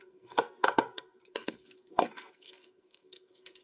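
Small sharp clicks and knocks from a screwdriver tightening wires into the screw terminals of a small timer relay module and from handling the board. They are loudest in the first two seconds and turn to lighter ticks after. A faint steady hum runs underneath.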